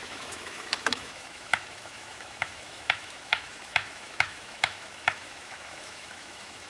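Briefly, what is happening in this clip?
Stone knocking on stone as lumps of iron ore are broken up on a flat stone anvil: sharp, irregular knocks.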